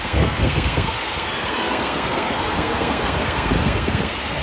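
Heavy rain pouring down onto a street: a loud, steady, dense hiss, with uneven low rumbling underneath.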